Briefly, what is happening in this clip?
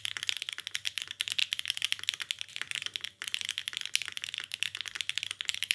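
Typing on a Tomo custom mechanical keyboard with OPblack switches in a polycarbonate plate, O-ring mounted, with GMK keycaps.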